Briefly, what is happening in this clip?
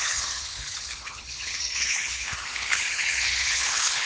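Long-handled steel stick trowel sliding over a fresh, wet concrete slab, a steady soft hiss with a few faint clicks.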